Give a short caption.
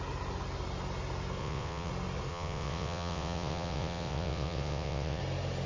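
Tracked excavator's diesel engine running steadily as the machine is worked off a lowbed trailer.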